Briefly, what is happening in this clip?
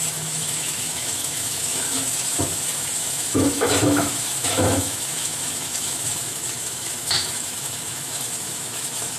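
Food frying in a nonstick frying pan, sizzling steadily.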